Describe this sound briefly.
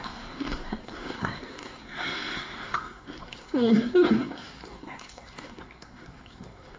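Close-miked chewing and wet mouth smacks of someone eating a chili cheese sausage dog, with scattered small clicks.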